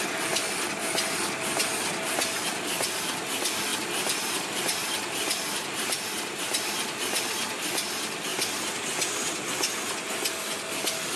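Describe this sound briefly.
Fully automatic small paper bag making machine running steadily.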